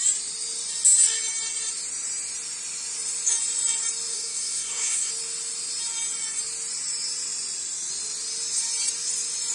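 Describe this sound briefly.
Dental lab micromotor handpiece with a carbide burr grinding and trimming the acrylic plate of an upper orthodontic retainer.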